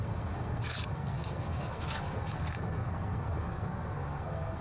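Handling noise on a handheld camera: a few small clicks and rubs about a second in and again between two and three seconds, over a low steady rumble.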